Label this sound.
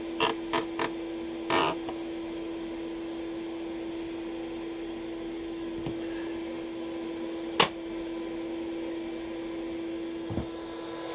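hum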